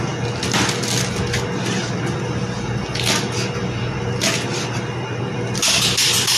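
Chef's knife cutting through lettuce onto a plastic cutting board: a few single cuts, then four or five quick chops close together near the end. A steady low hum runs underneath.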